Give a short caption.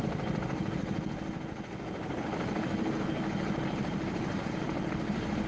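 Boeing Vertol CH-46-type tandem-rotor helicopter hovering with a load slung on a long line, its rotor and turbine noise loud and steady.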